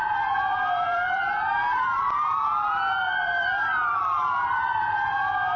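Several sirens wailing together out of step, each slowly rising and falling in pitch, sounded for the nationwide moment of silence on 10 November.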